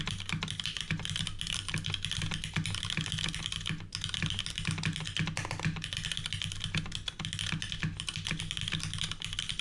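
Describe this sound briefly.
Fast, continuous typing on a Hand Engineering Haus custom mechanical keyboard: lubed and filmed retooled Cherry MX Black linear switches in a top-mounted full aluminium plate with no sound dampening, under CRP keycaps. A dense, unbroken run of keystrokes.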